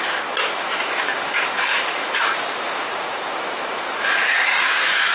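Santoku kitchen knife slicing through a sheet of paper: a soft, steady rustling hiss for about a second and a half near the end, after a few light clicks of the paper and blade being handled. The cut is clean, the blade razor-sharp.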